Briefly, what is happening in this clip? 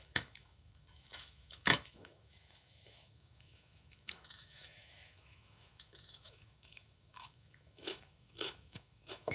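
Two people eating: soft chewing with sharp crunchy bites of raw cucumber slices and puri.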